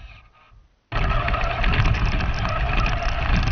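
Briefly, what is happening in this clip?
Large battery-powered RC 4x4 truck's electric motor and gearbox whining as it drives through snow, heard from a camera mounted on the truck, over a heavy low rumble from the chassis.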